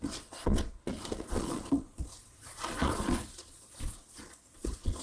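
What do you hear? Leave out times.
Wooden spatula stirring thick mashed potatoes in a pot: soft squelching scrapes with irregular light knocks of the spatula against the pot.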